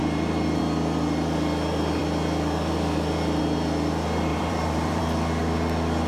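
Kubota BX sub-compact tractor's diesel engine running at a steady speed.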